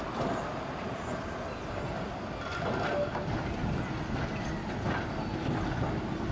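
Blackpool Twin Car tram set 675+685 rolling slowly over depot track and pointwork, its wheels rumbling and clicking over the rail joints. It gets louder from about two and a half seconds in as it approaches, with a brief wheel squeal.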